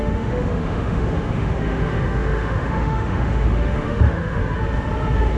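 Steady low rumble of a busy indoor passage, with faint distant voices and a single thump about four seconds in.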